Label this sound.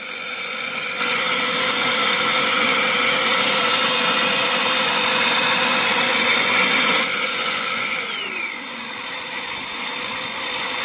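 suction motor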